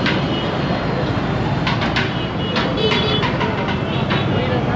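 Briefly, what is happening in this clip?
Steady noise of busy street traffic: motorbike and car engines running in slow, congested traffic, with people's voices mixed in.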